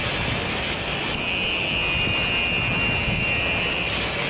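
Angle grinder with a polishing pad running against a granite countertop edge, smoothing the stone: a steady grinding hiss with a high motor whine that drops out for about the first second and a half and again near the end.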